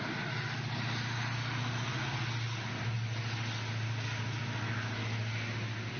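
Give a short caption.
A diesel locomotive hauling a passenger train runs past.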